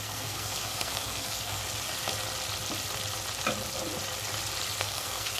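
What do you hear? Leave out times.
Marinated ladyfish pieces shallow-frying in hot oil in a kadai: a steady sizzle of bubbling oil, broken by a few scattered clicks and taps.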